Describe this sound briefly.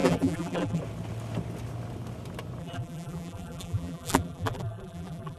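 Car engine and road noise heard from inside the cabin while driving: a steady low hum.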